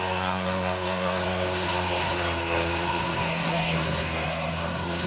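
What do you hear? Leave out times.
Petrol brush cutter running at high revs while cutting tall grass.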